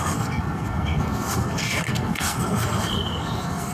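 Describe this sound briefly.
Thin notebook pages being turned by hand.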